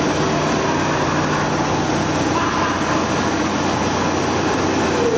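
Kraft paper making machine running: a steady mechanical din of rollers and drives with a low hum that drops a little in pitch about halfway through.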